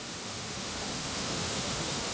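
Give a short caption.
Waterfall in flood.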